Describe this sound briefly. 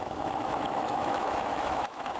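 Small 32 mm gauge (SM32) garden-railway train running on its track, heard close up from a wagon in the train: a steady rushing rumble of wheels and locomotive.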